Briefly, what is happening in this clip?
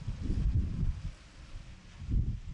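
Wind buffeting the microphone outdoors.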